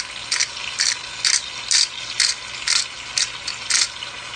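Pepper mill being twisted to grind black pepper: a short grinding rasp with each twist, about two a second, stopping shortly before the end.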